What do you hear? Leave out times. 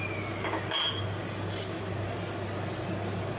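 A few sharp clinks of kitchenware against a frying pan as eggs are added one by one to the vegetable mixture.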